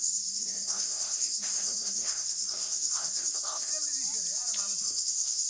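A loud, steady, high-pitched insect chorus with a fast even pulse, with people's voices calling faintly underneath.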